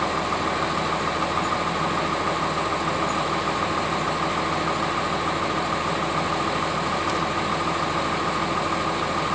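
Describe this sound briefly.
A bus's Cummins ISC diesel inline-six idling steadily, heard from inside the cabin, with a constant whine over the engine drone.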